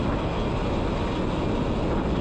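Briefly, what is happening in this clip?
Wind rushing and buffeting over a GoPro 9's microphone as the road bike rolls along at speed.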